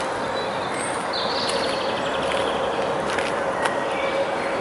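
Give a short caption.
Scattered short bird calls over steady background noise, with a faint steady hum under them.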